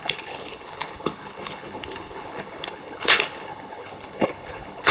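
Hands handling a cardboard phone box: a few light ticks and taps, with two sharp snaps about three and five seconds in.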